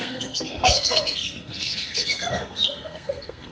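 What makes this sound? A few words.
birds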